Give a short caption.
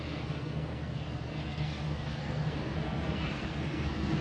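Night street ambience on a 1985 cassette field recording: a steady low engine hum.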